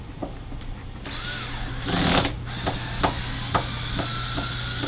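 A cordless drill starts about one and a half seconds in and runs, with a few sharp clicks after its loudest moment, backing screws out of set body filler on a horned skull mount.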